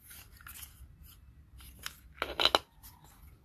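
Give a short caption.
Small wooden puzzle pieces being handled and worked at a table: scattered light clicks and short scraping rustles.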